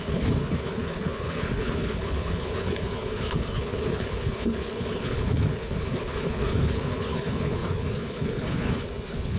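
Honeybees humming around an open hive while frames of comb are handled, with low wind rumble on the microphone and a sharp click about halfway through.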